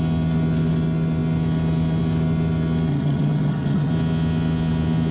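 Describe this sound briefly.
Cabin noise of a Boeing 737-700 in its climb after takeoff: the CFM56-7B turbofan engines and airflow make a loud, steady drone, with a deep hum and a set of steady whining tones above it.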